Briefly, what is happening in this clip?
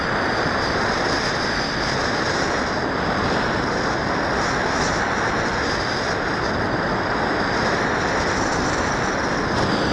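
Onboard sound of a model airplane in flight: wind rushing past the camera under a high motor-and-propeller whine that rises and falls with the throttle.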